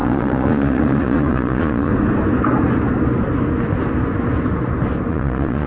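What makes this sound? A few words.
outdoor ambience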